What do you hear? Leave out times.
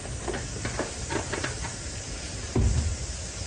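Cumin seeds crackling in hot oil in a nonstick pan: scattered small pops over a faint sizzle.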